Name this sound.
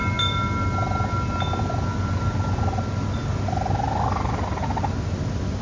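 wind chime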